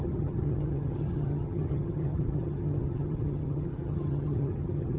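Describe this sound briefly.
Cabin noise of an Airbus A320-214 in flight: a steady low roar of airflow and engines, even throughout.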